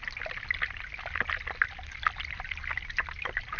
Griūtys, Lithuania, hydrophone under ice
hydrophone laying on some underwater layer of ice
1 March 2019, 15:40